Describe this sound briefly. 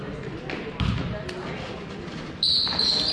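A basketball bounces with low thuds on a gymnasium's hardwood floor.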